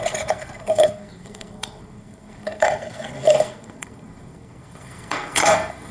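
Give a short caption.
Metal spoon scraping and clinking against a tin can and a stainless steel bowl as tomato purée is spooned out: bursts of clicks with a short metallic ring.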